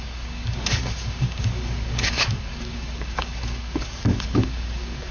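Handling noise from a camera being repositioned on a table: a few light knocks and rustles, with one louder thump about four seconds in.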